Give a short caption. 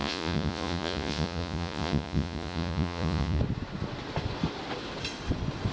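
Passenger train coach running along the track, heard from the side of the moving coach: a steady rumble of wheels on rail with irregular sharp clicks over rail joints.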